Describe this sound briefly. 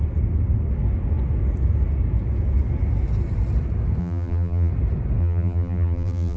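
Steady low rumble of a Joetsu Shinkansen Toki bullet train running, heard inside the passenger cabin, with a few faint light clicks now and then.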